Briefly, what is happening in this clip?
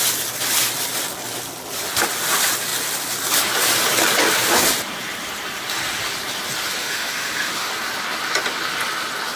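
Chicken thighs sizzling on a hot griddle pan.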